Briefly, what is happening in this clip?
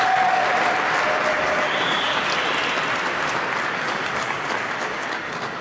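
Audience applauding.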